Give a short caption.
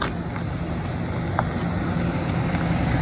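1995 Ford F-250 pickup's engine running as the truck drives toward the listener, growing steadily louder as it comes closer.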